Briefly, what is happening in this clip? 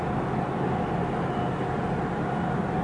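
Steady low mechanical drone with a constant mid-pitched hum over it: the engine and machinery noise of a loaded container ship passing slowly through the harbour channel.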